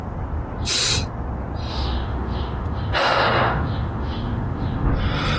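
A man's breathing, close to the microphone: a short sharp breath about half a second in, a longer breath around two and a half seconds in, and a softer one near the end.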